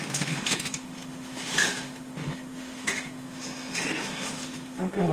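A thin plastic shopping bag crinkling and rustling while small 3D-printed plastic scraps click and clatter as they are swept off a workbench into it, in irregular bursts.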